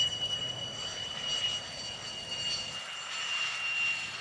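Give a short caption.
Thunderbirds F-16 jet engine running as the fighter rolls along the runway.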